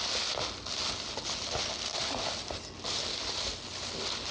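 A shiny metallic plastic bag crinkling and rustling as hands rummage inside it, with several sharp crackles in the first half.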